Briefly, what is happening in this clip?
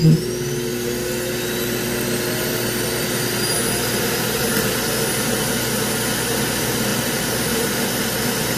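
An iRobot Clean Base's suction motor evacuating the docked Roomba i7+'s dust bin into the base's disposal bag.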